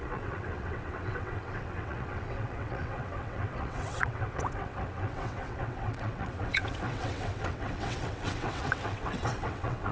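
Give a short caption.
Two Victorian Railways K class 2-8-0 steam locomotives double-heading up a grade under load, their exhaust beats in a steady, rapid chuffing rhythm.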